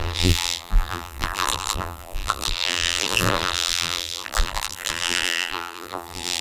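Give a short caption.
Leather doctor's bag handled on a wooden crate.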